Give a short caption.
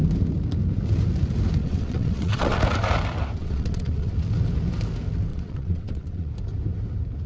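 Heavy rain with hail drumming on a car's roof and windshield, heard from inside the cabin as many sharp ticks over a steady low rumble.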